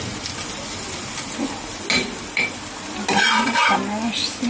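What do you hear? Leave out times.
Metal spatula scraping and lifting fried eggplant slices and egg in a nonstick frying pan: about eight scraping strokes with sharp clicks of the spatula against the pan, over a low sizzle of frying oil.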